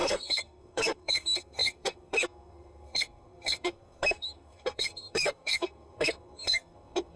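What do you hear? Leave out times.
Peregrine falcons calling at their nest box.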